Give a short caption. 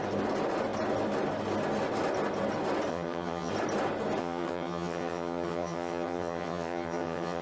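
Bench drill press running and drilling into a steel piece, a steady motor hum under a dense cutting noise.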